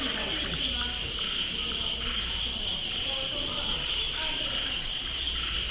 牡丹路222號, Mudan Township - In aboriginal tribal streets
Traffic sound, In aboriginal tribal streets, Insect cry, Frog croak
Pingtung County, Taiwan